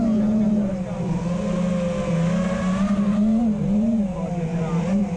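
FPV freestyle quadcopter's brushless motors and propellers whining steadily, the pitch wavering up and down as the throttle changes.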